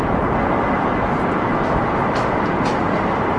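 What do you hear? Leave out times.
Airbus A320-family twin-jet airliner at takeoff power.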